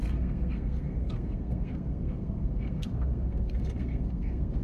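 Close-up biting and chewing of fried chicken, with many small, sharp clicks, over a steady low hum in a truck cab.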